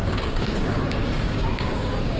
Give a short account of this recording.
At the arrival zone of Marseille airport. The sound of suitcases with different type of transportation roles inside the crowded hall and different type of steps on the stone plated ground. international city scapes - topographic field recordings and social ambiences